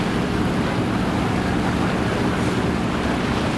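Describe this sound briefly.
A motorboat's engine running at a steady pitch under rushing water and wind on the microphone.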